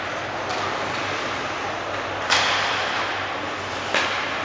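Ice hockey play in a rink: two sharp cracks of puck and stick, about a second and a half apart, each trailing off briefly over a steady hall hiss.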